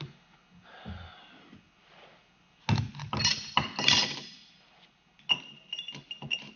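Steel parts of a dismantled powershift clutch pack clinking and clattering as they are handled and set down on a workbench: a few light knocks, a loud burst of clattering about two and a half seconds in, then several lighter clinks, some leaving a brief ringing tone.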